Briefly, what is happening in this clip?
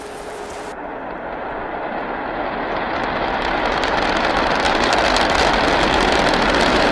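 Starship SN9 prototype's three Raptor rocket engines firing during liftoff and ascent.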